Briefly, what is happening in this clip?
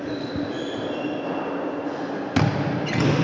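A table tennis rally in a hall.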